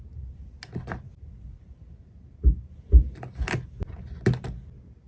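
Plastic pens and a mechanical pencil clicking and tapping together as they are handled over a fabric pencil case: a handful of separate light clicks, with two louder dull knocks about two and a half seconds in.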